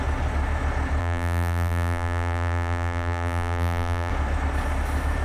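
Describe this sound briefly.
Rotator tow truck's diesel engine running steadily: a continuous low rumble with a faint steady whine above it.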